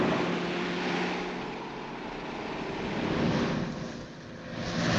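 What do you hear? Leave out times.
Car driven fast along a winding road, its engine running hard with tyre squeals.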